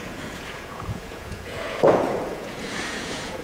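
A metal pétanque boule landing on the gravel terrain with a single sharp thud about two seconds in, then rolling briefly on the grit to stop beside the jack.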